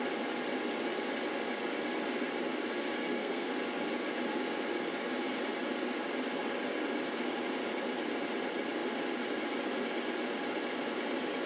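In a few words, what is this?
rose engine lathe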